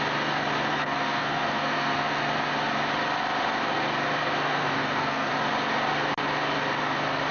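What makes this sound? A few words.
compressor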